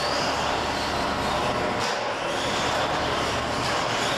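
1/10-scale electric RC racing trucks running on an indoor clay track: motors whining up and down in pitch over the noise of tyres on dirt. A sharp knock, such as a truck landing or hitting a berm, comes about two seconds in.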